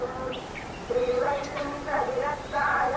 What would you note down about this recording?
dawn Munnar - over the valley part one